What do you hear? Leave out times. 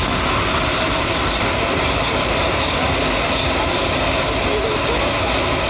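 MP73 rubber-tyred metro train running at steady speed: an even, continuous rumble and hiss of the running gear with faint light ticks on top.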